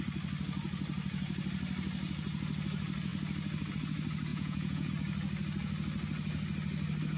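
An engine running steadily at idle with a fast, even pulsing beat, cutting off suddenly near the end.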